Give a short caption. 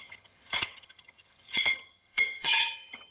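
Metal hand tools and loose parts clinking and clanking against the engine's balance-belt sprocket and tensioner hardware as the balance belt is worked off.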